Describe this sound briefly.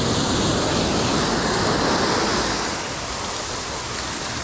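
Ocean surf breaking close by and washing up the sand, swelling and easing as the waves come in, with wind rumbling on the microphone.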